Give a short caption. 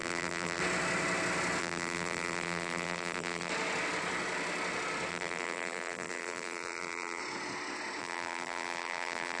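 Diesel engine of a tracked earthmoving machine running steadily close by, with a held whine over the engine note.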